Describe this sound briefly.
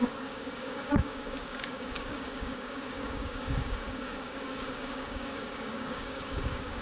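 A mass of honeybees buzzing around an open hive, a steady drone. Three sharp knocks cut through it, the loudest sounds here, as the wooden frames are worked.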